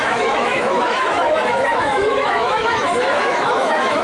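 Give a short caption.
Many voices talking at once, a steady babble of spectators' chatter in which no single voice stands out.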